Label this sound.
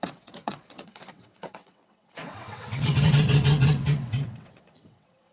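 car starter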